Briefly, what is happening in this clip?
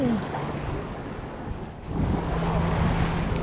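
Sea water washing against the jetty rocks, with wind buffeting the microphone.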